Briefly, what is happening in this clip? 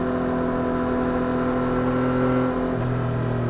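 2021 Yamaha MT-09's 890 cc inline-three on its stock exhaust, under way.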